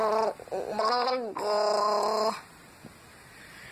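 A person's voice making three drawn-out sounds without words: the second slides down in pitch at its end, and the third is held on one steady note for about a second.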